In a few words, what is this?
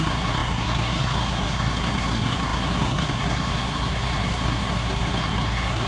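pressure washer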